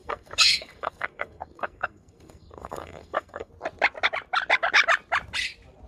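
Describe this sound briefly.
Monk parakeet calling from its nest: a string of short, harsh chirps.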